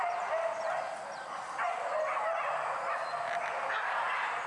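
A pack of hunting dogs barking and yelping on the hunt, several voices overlapping without a pause.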